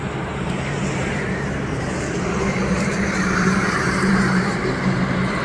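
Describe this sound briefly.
Road traffic: an approaching car's engine and tyre noise growing steadily louder over a steady low engine hum.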